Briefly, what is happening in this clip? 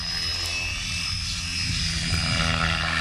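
Gaui X5 Formula electric RC helicopter in aerobatic flight: a steady high whine over the rotor blades' low chop.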